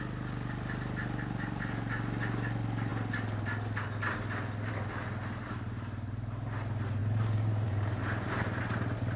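ATV (four-wheeler) engine running steadily as it drives, pulling a trailer, growing louder about three-quarters of the way through as it comes close.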